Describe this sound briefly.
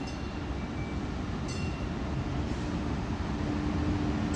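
MBTA Green Line light-rail train approaching through the subway tunnel into the station, its rumble growing steadily louder. A few short metallic pings ring out over it.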